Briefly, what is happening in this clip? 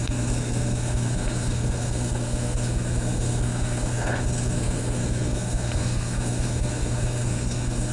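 Reef aquarium's hang-on-back power filter and powerhead running: a steady low hum with a fast, even rattling pulse underneath, and a few light clicks.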